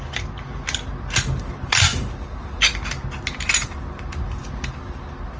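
Scattered clicks and clacks of a Glock pistol's slide and frame being handled, as the slide is worked into line with the frame so the trigger can be pulled. The slide is stuck because the recoil spring guide rod was left out. The sharpest clack comes about one and a half seconds in.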